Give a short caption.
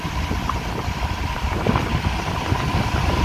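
Bus travelling at speed along a highway, heard from inside.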